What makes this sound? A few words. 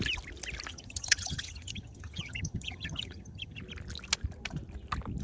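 duckling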